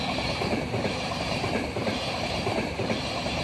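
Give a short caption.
Virgin Trains East Coast InterCity 225 passing at speed: Mark 4 coaches led by a driving van trailer and pushed by a Class 91 electric locomotive.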